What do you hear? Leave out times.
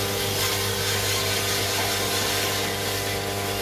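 Steel truck wheel rim spinning on a lathe while an abrasive pad is pressed by hand against it: a steady rubbing hiss of sanding over the lathe motor's even hum.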